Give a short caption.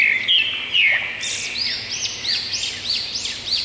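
Small birds chirping and chattering in repeated bursts over a faint steady hum.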